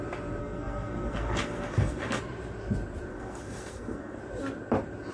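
Sheets of exam paper being handled with a pencil in hand: scattered light taps and paper rustles, the sharpest tap about five seconds in, over a faint steady hum.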